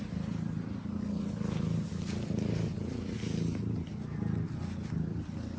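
A cat purring steadily.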